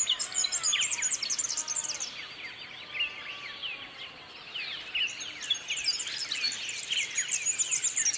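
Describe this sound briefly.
Many small birds chirping and singing together, a dense chorus of quick falling chirps.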